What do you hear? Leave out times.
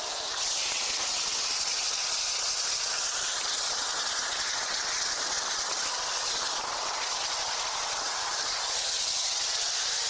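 RAF Sea King search-and-rescue helicopter's rotors and turbine engines from directly beneath and at the cabin door during a winch lift: a loud, steady noise, with rotor downwash blowing across the microphone.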